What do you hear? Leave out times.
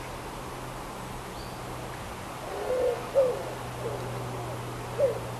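A pigeon cooing.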